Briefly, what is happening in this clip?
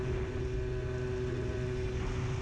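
Simson S51's two-stroke single-cylinder engine running at a steady throttle while riding, heard from on board with wind rush over it.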